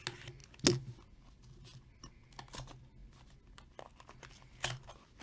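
Seal and plastic wrap being cut and torn off a sealed Leaf Ultimate Hockey cardboard card box, then the box flap pried open: a string of short crackles and scrapes, the sharpest tear about half a second in.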